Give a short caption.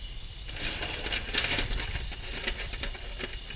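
Food sizzling and crackling in a hot pan.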